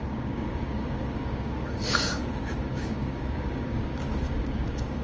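Steady low room hum, with one short breathy sniff about two seconds in from a man eating crab.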